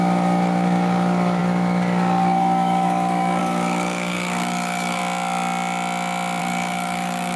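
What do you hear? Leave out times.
Impact mill running steadily as a blower, a constant hum with a high whine over it as it pulverizes ore and blows it through a hose into an air cyclone.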